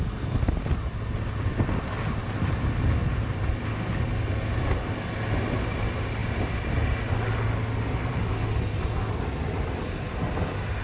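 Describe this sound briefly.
Suzuki GSX-S750's inline-four engine running steadily at low speed, heard from a helmet chin-mounted camera, with wind buffeting the microphone.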